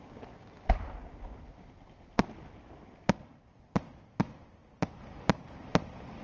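Aerial firework shells bursting: one heavy boom about half a second in, then eight sharp bangs that come faster and faster toward the end.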